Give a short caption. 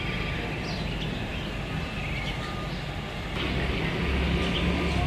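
Outdoor background ambience.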